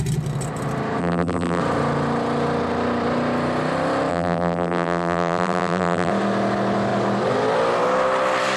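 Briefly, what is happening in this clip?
Twin-turbo V8 in a Mazda RX3 drag car.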